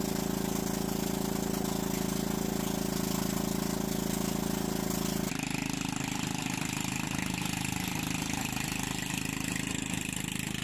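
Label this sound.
lawn tractor engine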